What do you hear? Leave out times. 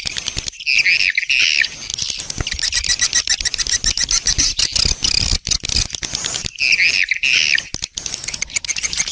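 Swiftlet lure recording of the kind played from swiftlet-house speakers to draw the birds in to nest: dense, unbroken high twittering of many swiftlets, with a few lower, buzzier call bursts.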